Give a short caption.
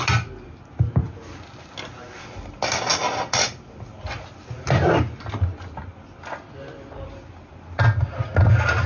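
Metal mounting hardware and hand tools being handled: irregular clinks and knocks, with a few longer rattling stretches.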